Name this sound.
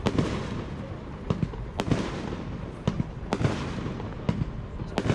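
fireworks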